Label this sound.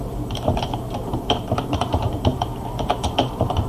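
keyboard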